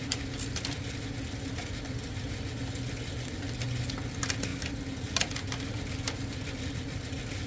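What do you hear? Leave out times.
Steady low mechanical hum of rooftop machinery running, with a few sharp clicks as wire cutters bite into metal conduit.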